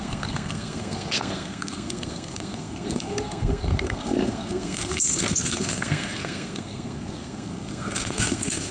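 Macaques making low, wavering vocal sounds, with a short, high-pitched squeak about five and a half seconds in and scattered light clicks and rustles.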